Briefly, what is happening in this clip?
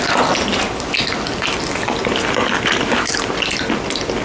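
Close-miked eating sounds: chewing and biting of beef rib meat and kimchi.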